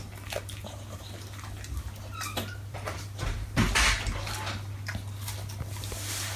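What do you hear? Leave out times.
A dog eating sausage off a mat: soft chewing, licking and lip-smacking with scattered small clicks.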